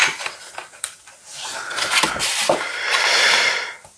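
Plastic model-kit parts being handled and pressed together: a few light clicks, then scraping and rubbing for a couple of seconds with another click midway, as the interior tub of a 1/8 scale Peugeot 205 GTI model is worked into place.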